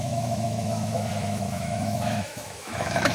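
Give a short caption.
Dogs growling over food in long, low rumbling stretches, broken by short pauses.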